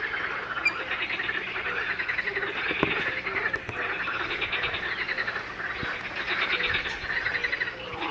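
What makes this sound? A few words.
frog and bird chorus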